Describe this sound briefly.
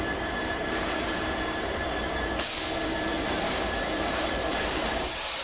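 Freightliner Class 66 diesel locomotive with its two-stroke V12 running, drawing a container train slowly past while slowing to stop at a red signal.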